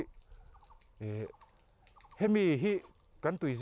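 Mostly a man's voice, talking in short phrases with a pause. During the pause come two faint runs of quick, short calls, like a bird in the background.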